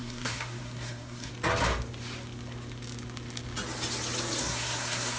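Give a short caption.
Beaten eggs sizzling gently in a nonstick frying pan over low heat as they set into an omelet.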